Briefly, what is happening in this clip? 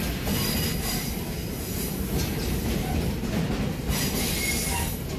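Open-sided passenger car of a scenic railroad rolling along: a loud, steady rumble of wheels on the rails, with short high wheel squeals now and then.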